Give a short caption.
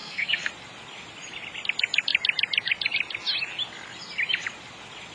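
Birds chirping and singing over a steady faint background hiss, with repeated rapid trills among the scattered chirps.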